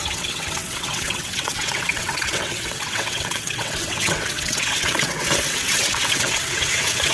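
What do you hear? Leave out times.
Kitchen tap running into a steel bowl of mussels in a sink, the stream splashing over the shells as they are rinsed.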